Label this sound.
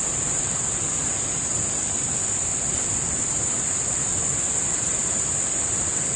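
insects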